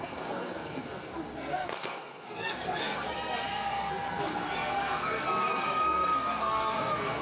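Starter's gun fires once about one and a half seconds in, signalling the start of a distance race. Crowd voices before the shot give way to spectators cheering and shouting afterwards.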